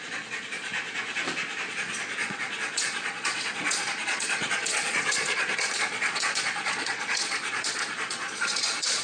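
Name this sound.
dog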